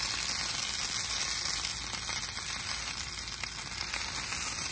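Tomatoes and serrano chilies charring on a Blackstone flat-top griddle, sizzling steadily.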